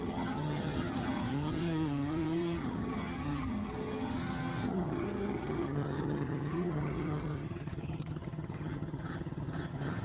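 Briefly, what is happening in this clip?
Yamaha sport ATV engine being ridden hard over sand, its pitch rising and falling over and over as the throttle is worked.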